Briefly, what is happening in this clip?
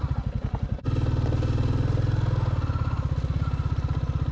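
Royal Enfield Classic 350 Reborn's single-cylinder engine running steadily as the motorcycle is ridden along a dirt track.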